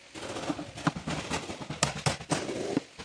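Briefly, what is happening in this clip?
A few sharp clicks as the fuel pump module's lock ring is pressed down and seated on the fuel tank.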